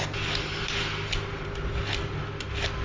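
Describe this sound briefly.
Pork sizzling in a griddle pan.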